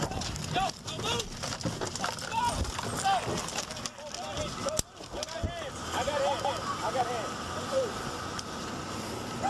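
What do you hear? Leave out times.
Gunfire from inside a moving patrol car, with engine and road noise.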